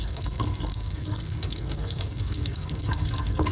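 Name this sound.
water faucet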